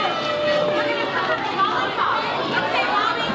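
Chatter of several people talking at once, with high-pitched children's voices among them.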